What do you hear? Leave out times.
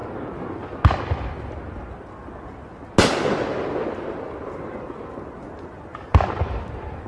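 Fireworks going off one after another.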